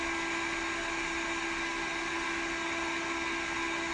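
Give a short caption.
Cooling fan blowing over a ZVS induction heater, making a steady whir with a constant hum tone and a few higher steady tones.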